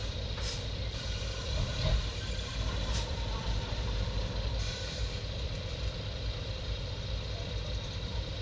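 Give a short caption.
Heavy diesel earthmoving engine working hard.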